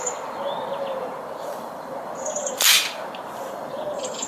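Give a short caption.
Two sharp metallic clicks from the lock mechanism of a Hall flintlock rifle's receiver as it is handled at the trigger.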